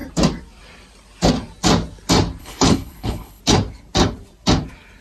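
A baby slapping a wall with open palms: about ten sharp slaps, roughly two a second, with a short pause after the first two.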